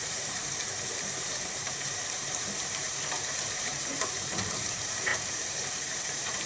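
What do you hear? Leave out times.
Pan sizzling steadily over an open wood fire, with scattered sharp crackles and pops from the burning sticks.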